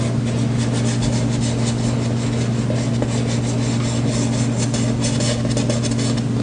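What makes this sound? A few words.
pastel on paper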